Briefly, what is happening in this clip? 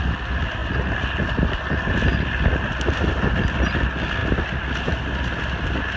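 Allis-Chalmers 6080 tractor's diesel engine running steadily under load, pulling a moldboard plow through the soil, with wind buffeting the microphone.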